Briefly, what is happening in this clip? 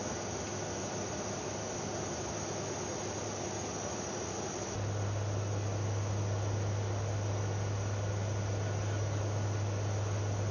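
Lockheed WC-130J Hercules turboprops running in flight: a steady propeller drone with a strong low hum and a thin high whine.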